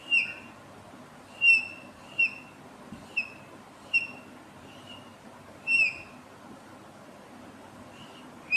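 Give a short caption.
Dry-erase marker squeaking on a whiteboard as curved strokes are drawn.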